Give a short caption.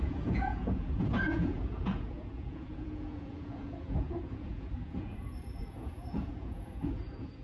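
Onboard running sound of a JR 205 series 3100 subseries electric train slowing down. The wheel rumble and rail-joint clacks fade as speed drops, and a motor whine falls in pitch.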